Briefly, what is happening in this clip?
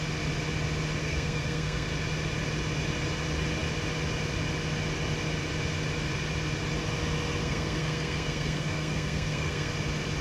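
Steady drone of a 1961 Piper PA-22-108 Colt in cruise, heard from inside its cabin: the 108-horsepower Lycoming O-235 four-cylinder engine and propeller running at a constant, unchanging pitch.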